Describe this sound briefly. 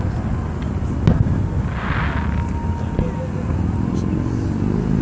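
Aerial firework shells bursting with sharp booms at irregular intervals.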